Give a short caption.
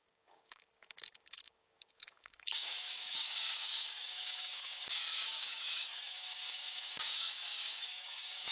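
Circular saw mounted under a table as a makeshift table saw, running and cutting a rebate into pallet wood in several passes. Its high whine dips in pitch again and again as the blade bites.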